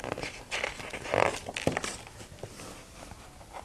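Pages of a picture book being turned by hand: a few short paper rustles and crinkles, the loudest about one and a half seconds in.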